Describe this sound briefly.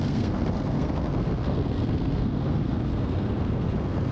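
Motorcycle engine running steadily at cruising speed on the open road, with wind rushing over the microphone.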